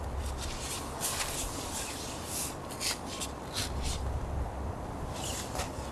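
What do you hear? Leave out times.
Intermittent rustling and scraping of a winter jacket, gloved hands and snow as a person kneels adjusting a tent guy line at its stake, with a few sharp clicks.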